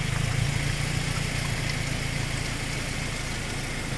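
A vehicle engine idling: a low, steady rumble.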